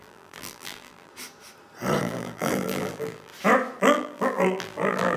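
A dog whining and yelping in a run of short pitched cries that starts about two seconds in.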